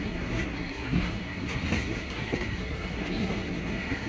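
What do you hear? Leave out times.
Passenger train running at speed, heard from beside a coach: a steady rumble of wheels on the track, broken by frequent irregular sharp clicks as the wheels cross rail joints.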